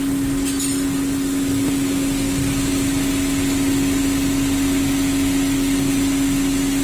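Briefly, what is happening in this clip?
Valve groove grinding machine running with a steady motor hum, with a few light clicks scattered through.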